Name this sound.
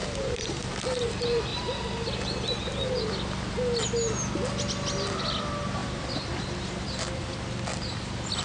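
pigeon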